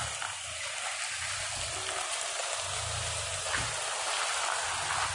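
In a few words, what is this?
tyres on gravel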